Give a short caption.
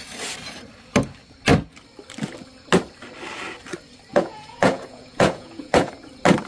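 Heavy cleaver chopping into a green bamboo pole on a wooden block.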